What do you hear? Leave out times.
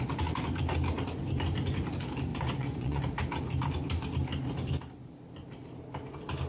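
Continuous fast typing on a Tecware Phantom TKL mechanical keyboard fitted with Outemu Silent Grey silent tactile switches, foam-dampened case and lubed stabilizers: a dense run of soft, muffled key strikes.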